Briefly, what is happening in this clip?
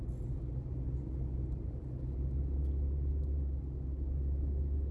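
Car engine and road noise heard from inside the cabin while driving.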